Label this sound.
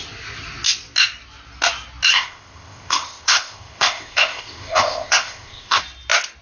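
hammer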